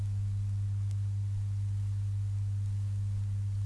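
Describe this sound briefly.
Steady low hum: one deep, unchanging tone with faint overtones, in the gap between songs on a thrash metal album recording.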